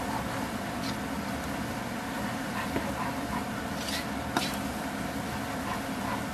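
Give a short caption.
Rice noodles being tossed in a nonstick wok.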